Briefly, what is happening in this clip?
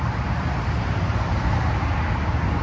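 Steady low rumble of highway traffic.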